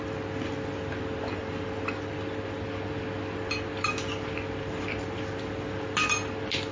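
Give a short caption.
Sounds of a meal eaten by hand.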